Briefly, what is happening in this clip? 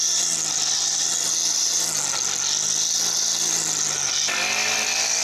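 Brush cutter with a nylon line head running fast while mowing grass.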